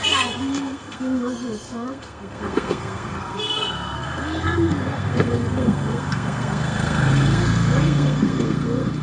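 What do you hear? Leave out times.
A motor vehicle passing along the street.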